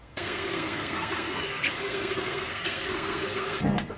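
Bathroom sink tap running: a steady rush of water with a low hum in it, turned on suddenly just after the start and shut off near the end with a short low thud.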